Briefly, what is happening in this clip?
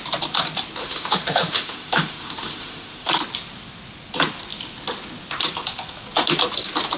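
Computer keyboard being typed on.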